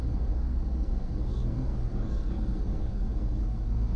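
Toyota Land Cruiser driving on an off-road track: a steady, loud, low rumble of engine and tyres.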